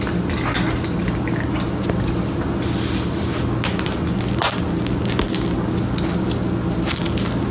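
Small ice cubes clicking and tapping on a hard floor as a raccoon handles, mouths and bats them, with scattered light ticks and one sharp, loud click about four seconds in. A steady low hum runs underneath.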